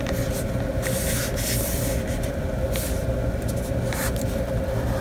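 Soft paper rustling and rubbing in short strokes as hands fold glued paper over the edges of chipboard covers and smooth it down, with a few small ticks. A steady background hum runs underneath.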